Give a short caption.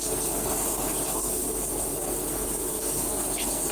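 A shower running: water spraying steadily, with small sharp splashes and spatters scattered throughout.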